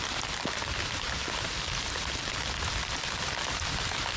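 Heavy rain falling steadily, a dense patter of drops with many separate small hits.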